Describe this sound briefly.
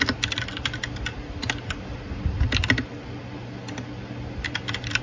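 Typing on a backlit mechanical keyboard: quick runs of key clicks, three longer bursts, with pauses and scattered single keystrokes between.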